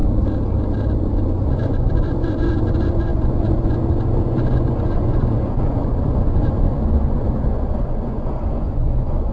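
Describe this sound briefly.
Steady low rumble of a car on the move, engine and road noise, with no distinct impact standing out.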